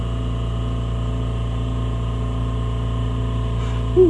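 Oxy-propane torch flame burning steadily with a constant hiss and hum. Just over four seconds in, a short falling vocal sound.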